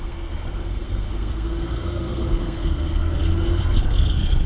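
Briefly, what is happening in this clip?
Engine and road noise of an open military off-road vehicle, heard from on board: a steady low rumble with an engine hum that grows gradually louder as the vehicle picks up speed.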